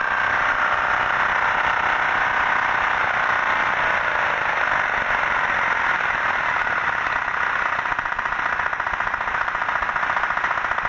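Winsun 13 hp single-cylinder air-cooled diesel engine running on its test stand. About halfway through, its speed falls as it is throttled back, and from then on each firing stroke stands out as a fast, even diesel clatter.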